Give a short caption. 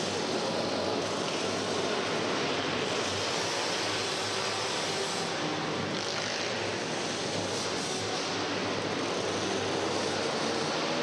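Several small pit bike engines racing together, a continuous dense engine buzz with pitches rising and falling as the riders rev through the turns, echoing in a large indoor arena.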